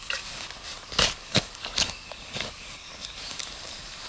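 Shovel blade digging into forest soil: a few short chops and scrapes in the first two and a half seconds, then faint rustling as a hand works through the loosened earth and dry grass.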